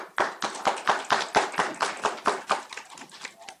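A small audience applauding, with individual hand claps standing out rather than blending into a wash; the clapping thins and dies away near the end.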